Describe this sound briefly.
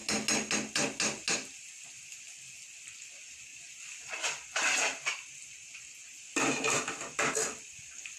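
Sliced bitter gourd half-frying in oil in a wok, a steady sizzle, while a metal slotted spoon stirs it and scrapes and clanks against the pan in scattered bursts.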